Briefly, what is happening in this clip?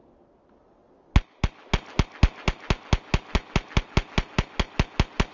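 Ruger PC9 9mm semi-automatic carbine fired rapidly.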